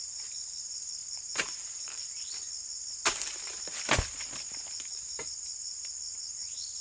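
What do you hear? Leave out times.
Steady high-pitched insect chorus.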